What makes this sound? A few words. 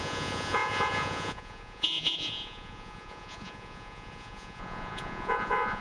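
car horn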